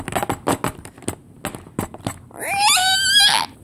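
A quick, irregular run of plastic clicks and knocks for about two seconds as the toys and game pieces are handled, then a drawn-out high vocal cry that rises in pitch and then holds for about a second near the end.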